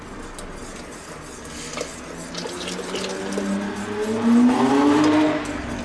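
Wire whisk stirring sauce in a stainless steel pot as cream is poured in, with a few clicks of the whisk against the pot. About four seconds in, a rising tone swells to the loudest point and then fades.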